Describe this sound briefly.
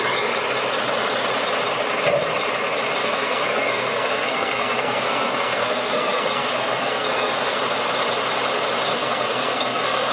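1992 Mack RD600's EM6-300 six-cylinder diesel engine running steadily.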